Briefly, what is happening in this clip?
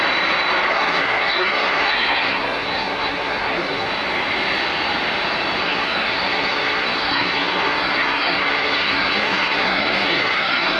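Jet engines of a Boeing 747-400F freighter running at taxi power: a steady rushing noise with a thin high whine.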